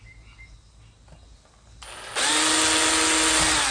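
Cordless drill with a fine bit boring a pilot hole into a plastic keyboard's bottom case. About two seconds in it spins up and runs at a steady pitch for just under two seconds, stopping near the end.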